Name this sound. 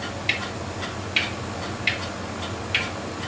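ticking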